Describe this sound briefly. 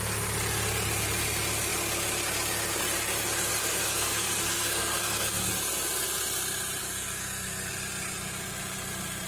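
A 2000 Toyota Camry 2.2's four-cylinder engine idling steadily, with no fuel leaking at the newly fitted fuel filter.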